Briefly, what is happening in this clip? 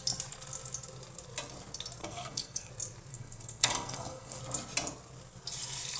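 Veg-egg balls shallow-frying in a little oil in an iron kadai, sizzling steadily with small crackles.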